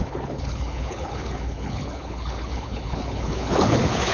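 Sea waves washing against concrete tetrapods, with wind buffeting the microphone in a low rumble; the wash swells louder about three and a half seconds in.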